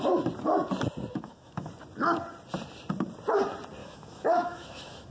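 Dog barking: a string of short single barks, roughly one a second, with a small cluster near the start.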